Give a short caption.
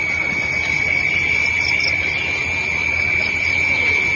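Steady, unbroken drone of insects, a very high hiss layered over a lower whining tone.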